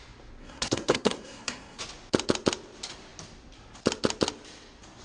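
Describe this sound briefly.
Airsoft guns firing in short rapid bursts of sharp cracks, about five bursts.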